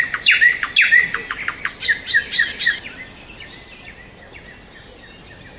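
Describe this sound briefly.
A songbird singing in phrases of quick, high chirps and trills.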